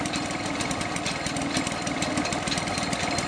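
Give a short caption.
Vintage stationary engines running. The first has a slow, evenly spaced knocking beat; after a cut, a different engine runs with a faster, denser, steady note.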